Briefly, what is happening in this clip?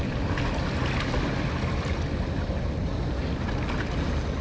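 Wind buffeting the microphone over open water, with waves washing and a steady low rumble underneath.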